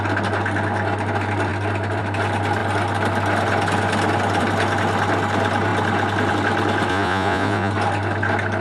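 Einhell SB 401 bench drill press motor running with a steady hum at its slowest speed while holes in a 3D-printed PLA part are drilled out.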